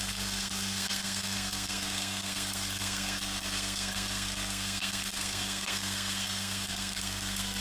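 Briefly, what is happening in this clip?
Diced pork for sisig sizzling steadily as it fries in a nonstick frying pan.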